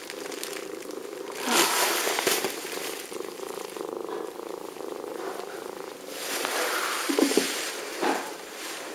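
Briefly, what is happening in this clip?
Long-haired tabby cat purring steadily at close range, with bouts of rustling as her fur rubs against the microphone.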